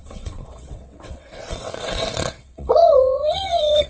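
A domestic cat meows once near the end, a drawn-out call of about a second that rises, dips and rises again. Before it there is rustling handling noise.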